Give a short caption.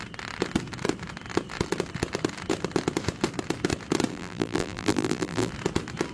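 Consumer fireworks finale.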